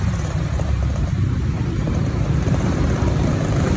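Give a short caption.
Vehicle driving along a town street: a steady deep rumble of engine and road noise.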